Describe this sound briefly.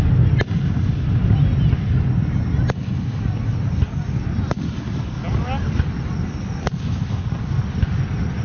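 Aerial fireworks shells bursting one after another.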